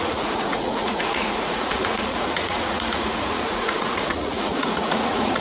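Great spotted woodpecker pecking at tree bark: light, irregular taps, about three a second.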